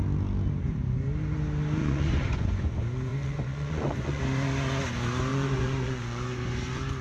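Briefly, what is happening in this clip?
Can-Am Maverick X3 side-by-side's turbocharged three-cylinder engine running at steady high revs as it drives across loose sand, the pitch holding nearly level.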